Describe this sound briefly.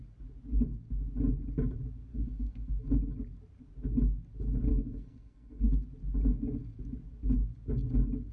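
Sculling boat being rowed at a steady, easy rate.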